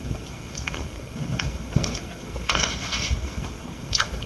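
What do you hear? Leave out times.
Close-up mouth sounds of a man chewing crumbly streusel-topped Dutch apple pie, with scattered soft clicks and crunches.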